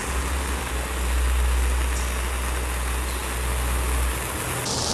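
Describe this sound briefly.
A small red colour-flame firework pot (Explode 'Bunte Flamme') burning with a steady hiss.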